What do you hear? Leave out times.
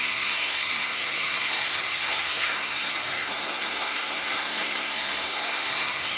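Small 0.5 hp, 220 V electric water pump running with a steady hum while being primed: water is poured into its chamber to drive out the air that kept it from pumping.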